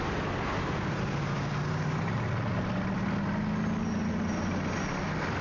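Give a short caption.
Slow city-street traffic: car engines idling and pulling away, their revs rising briefly a few times. Among them is a Ferrari California T's twin-turbo V8 creeping in the queue.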